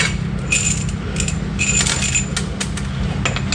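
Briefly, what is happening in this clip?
Light metallic clinks, taps and knocks of hand tools and a bolt against steel suspension parts while a subframe bolt and bushing are fitted.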